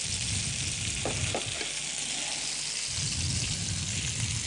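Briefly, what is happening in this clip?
Meat frying in butter in a frying pan: saddle fillets and cling-film-wrapped rolls giving a faint, steady sizzle, with scattered low thuds and a few light clicks as the pieces are handled.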